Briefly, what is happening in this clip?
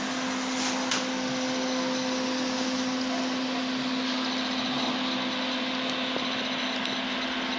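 A loud, steady mechanical whir with a constant low hum, like a fan or small motor running, broken by a few brief clicks.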